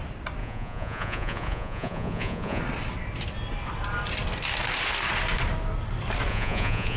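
Thin plastic polarizer film crinkling and rustling as it is handled over an LCD panel's glass, with scattered light crackles and ticks. The loudest crinkling comes about four and a half seconds in.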